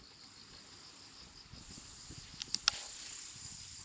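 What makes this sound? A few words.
cricket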